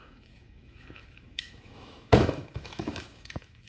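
Handling noise as a stick-welding electrode holder and its coiled rubber lead are lifted among bagged accessories in a cardboard box: soft rustling, a click, then one loud thunk a little past halfway, followed by a few lighter clicks.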